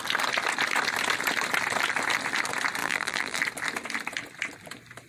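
Large crowd applauding, a dense patter of many hands clapping that swells quickly at the start and dies away about four and a half seconds in.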